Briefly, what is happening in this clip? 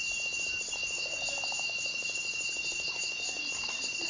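Night insect chorus: a steady high-pitched trill with dense high buzzing above it and a faint chirp repeated at an even pace.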